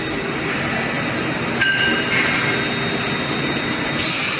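Loud, steady machine-shop noise from running CNC machinery, with a short high whine about two seconds in and a burst of hiss near the end.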